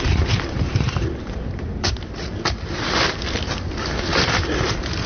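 Footsteps crunching and rustling through dry leaf litter and brush on a forest floor, with a few sharp clicks about two and two and a half seconds in.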